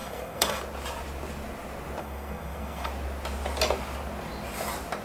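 Light, irregular clicks and handling noises at a sewing machine as mesh fabric is lined up under the presser foot, over a low steady hum.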